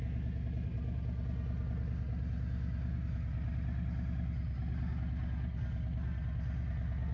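Harley-Davidson touring bike's Milwaukee-Eight V-twin engine idling steadily.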